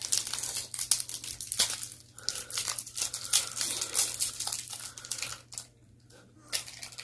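Hi-Chew candy wrappers being crinkled and torn open by hand: a dense run of small crackles for about six seconds, thinning to a few near the end.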